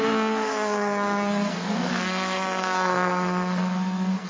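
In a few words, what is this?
race car engine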